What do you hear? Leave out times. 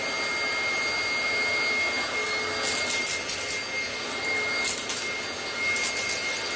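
Oreck XL Commercial upright vacuum cleaner running on carpet: a steady motor whine with scattered crackles.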